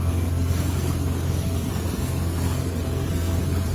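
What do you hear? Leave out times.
Arvor motor boat's Mercruiser diesel inboard running steadily under way, a constant low engine hum with a faint steady whine above it, and water rushing past the hull.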